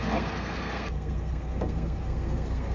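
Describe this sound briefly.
Heavy truck engine running low and steady while the truck creeps forward.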